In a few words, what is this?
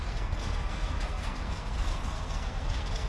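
traffic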